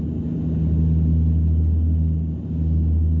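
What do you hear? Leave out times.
Cabin drone of a Dash 8 twin turboprop climbing after takeoff: a deep, steady propeller and engine hum heard from inside the cabin, which dips briefly now and then.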